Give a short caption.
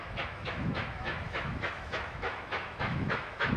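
Canadian Pacific 2816, a 4-6-4 Hudson steam locomotive, approaching at low speed.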